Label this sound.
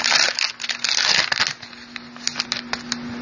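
foil wrapper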